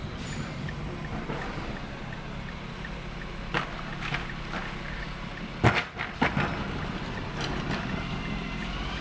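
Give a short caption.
Leach rear-loader garbage truck running as it moves along the street, its engine a steady low rumble, with air-brake hiss and a couple of sharp clunks from the truck body, heard from inside a following car.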